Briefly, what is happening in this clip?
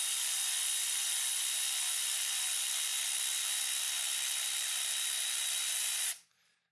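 Milwaukee cordless electric ratchet running steadily, backing the Time-Sert installer tool out of a thread insert just set in the engine block's head bolt hole.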